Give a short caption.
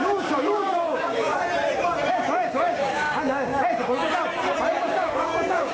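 Several voices talking over one another without a break: steady chatter from the people gathered around the mat.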